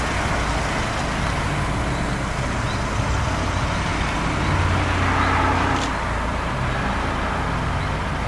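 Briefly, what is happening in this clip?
Steady outdoor ambience of distant road traffic.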